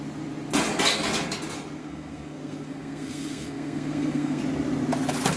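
Carrier gas furnace's draft inducer motor running with a steady hum. Two loud clattering knocks cut across it, one about half a second in and one near the end.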